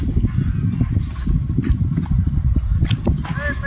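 Wind buffeting a phone microphone, with irregular thuds of footsteps on loose ploughed soil. A distant voice calls out briefly near the end.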